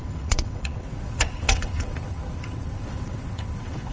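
Scattered metallic clicks and clinks of a socket tool on the shifter's mounting bolts, the loudest three about half a second, one and a half and just under two seconds in, over a low steady hum.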